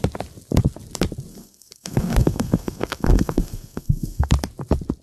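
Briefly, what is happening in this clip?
Thin, hard vinyl film being crinkled by hand: irregular clusters of sharp crackles.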